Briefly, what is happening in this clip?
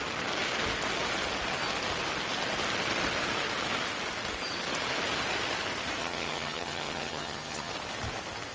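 Heavy rain pouring steadily onto a paved street, an even, unbroken wash of noise.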